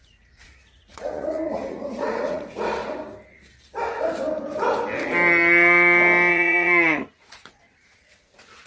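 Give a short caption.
Motorcycle engine revved again and again, its pitch rising and falling with each blip of the throttle.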